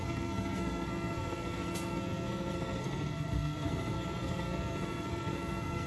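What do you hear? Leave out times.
Ultimaker 3 3D printer at work: its stepper motors whine in short steady tones that shift in pitch as the print head changes moves, over a steady hum, with a few faint ticks.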